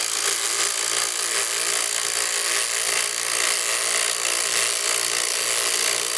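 Two Ridgid Gen5X brushless impact drivers running together, hammering lag bolts down into stacked wood blocks. Both stop suddenly near the end.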